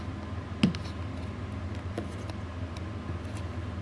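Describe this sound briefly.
Cardboard speaker box being handled and opened.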